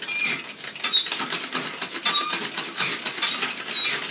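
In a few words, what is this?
sewing machine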